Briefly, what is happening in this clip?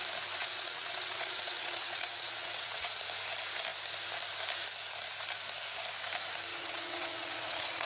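N-gauge model electric trains running on the layout's track: a steady hiss of wheels and motors with light clicking over the rail joints.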